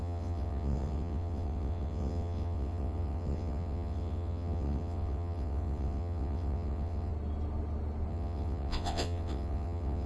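Steady low hum of a small motor or fan running, with an even rushing noise over it.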